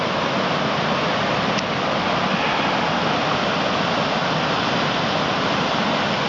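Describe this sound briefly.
Mountain creek rushing over rocks and small waterfalls: a steady, loud wash of running water.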